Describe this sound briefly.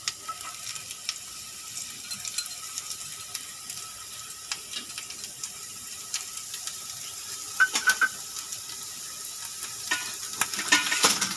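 Finely chopped garlic sizzling in hot oil in a nonstick frying pan, a steady hiss with many small pops.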